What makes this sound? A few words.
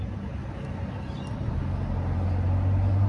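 vehicle engine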